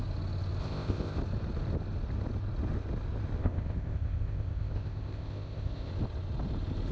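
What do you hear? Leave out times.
Honda NC700X's 670 cc parallel-twin engine running at an even pace under way, a steady low drone mixed with wind rushing over a bare action-camera microphone.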